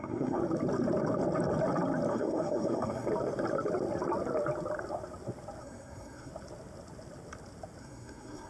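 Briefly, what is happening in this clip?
Scuba diver breathing through a regulator underwater.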